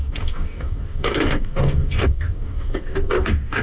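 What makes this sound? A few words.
cough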